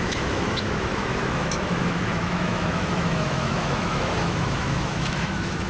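Steady roadside traffic noise: the continuous hum of passing vehicles, with a few faint clicks.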